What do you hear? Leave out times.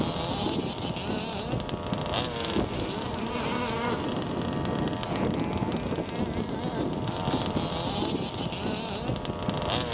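Small engines buzzing and revving, their pitch rising and falling again and again.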